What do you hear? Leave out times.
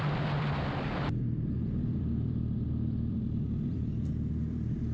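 Suzuki Hayabusa's inline-four engine running under way at a steady pitch, with heavy wind rush on the microphone.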